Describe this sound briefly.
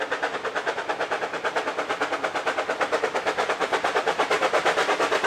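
Narrow-gauge steam tank locomotive hauling a freight train, its chuffing exhaust beats growing steadily louder as it approaches and comes close.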